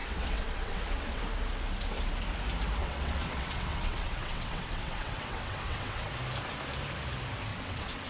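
Steady rain falling and splashing on wet ground, foliage and a tarp-covered boat frame, with scattered single drips.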